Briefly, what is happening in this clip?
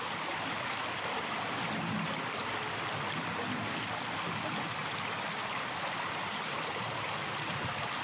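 Shallow river running over stones: a steady rush of flowing water.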